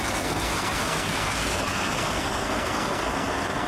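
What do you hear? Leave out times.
Diesel engines of fire trucks running and moving off.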